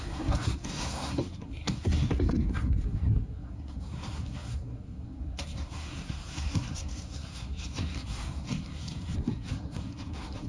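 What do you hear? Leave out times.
Cam strap webbing rubbing and sliding as it is tied off around itself on the roof-rack crossbar.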